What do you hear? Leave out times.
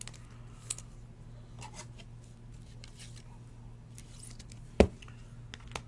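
Trading cards and rigid clear plastic card holders being handled on a table: scattered small clicks and rustles.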